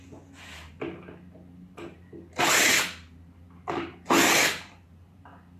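Makita cordless impact driver running in two short bursts, about two and a half and four seconds in, the second louder, as it backs rusty screws out of an old wooden table base. A few light knocks of the tool against the wood fall between the bursts.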